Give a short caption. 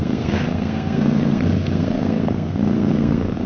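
Curly-coated cat purring quietly and steadily while its chin and cheeks are rubbed, the purr swelling and easing with each breath: a contented cat.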